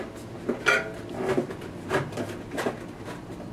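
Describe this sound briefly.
Plastic handling noises and rustling from a portable TV set.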